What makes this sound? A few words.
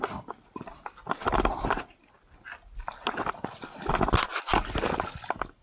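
wading splashes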